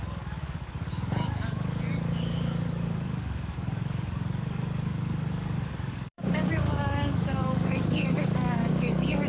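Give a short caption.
Motorcycle engine running steadily while riding, heard from on the bike, under a person's voice.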